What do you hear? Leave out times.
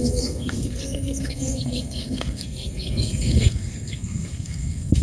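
Outdoor ambience of small birds chirping, with a steady high insect drone behind them.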